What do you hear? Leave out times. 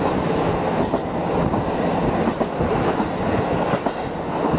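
Diesel railcar heard from inside the passenger cabin while running along the line: a steady mix of engine and wheel noise, with the repeated clickety-clack of the wheels passing over rail joints.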